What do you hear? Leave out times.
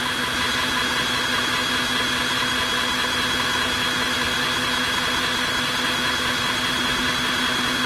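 Creality Falcon 2 22W diode laser engraver running while it engraves: a steady hum and hiss with several fixed tones, from its built-in air-assist compressor and fans.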